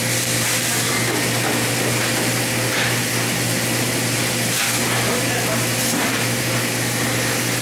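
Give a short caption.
Chicken strips sizzling in hot fat in a steel frying pan over a gas burner, a steady hiss under a steady low hum, with a few short clicks.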